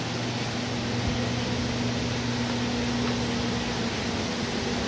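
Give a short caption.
Steady machine hum over an even airy hiss, like an electric fan or ventilation motor running.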